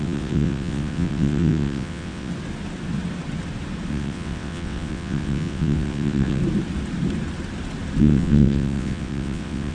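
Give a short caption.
Thunder rumbling in long rolls over steady rain.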